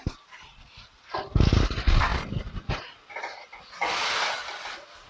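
A plastic spatula stirring chickpeas in thick tomato sauce in a metal pot, with scattered clicks and scrapes against the pot and a louder stretch about one and a half seconds in. A dog's voice is also heard.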